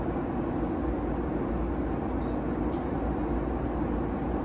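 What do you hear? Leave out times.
Steady cabin noise inside a Boeing 737-900 in flight: the drone of its CFM56-7B engines mixed with the rush of air along the fuselage, even and unchanging, heaviest in the low range.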